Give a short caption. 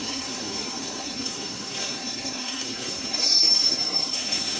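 Aluminium alloy rod rolling and milling machine running with a steady hum and a few constant whining tones.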